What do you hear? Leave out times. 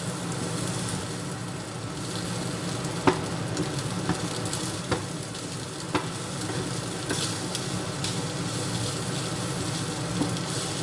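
Rice with garlic and beef sausage sizzling steadily as it fries in a pan, stirred with a wooden spatula.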